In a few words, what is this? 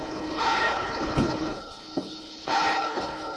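church bell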